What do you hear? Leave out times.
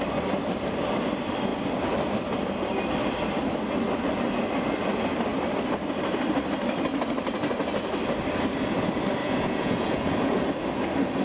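Freight train cars rolling past, a steady, unbroken noise of steel wheels running on the rails.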